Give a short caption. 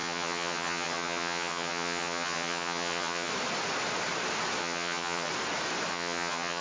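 Heavy rain pouring steadily onto leafy ground plants and soil: a dense, even hiss of countless drops.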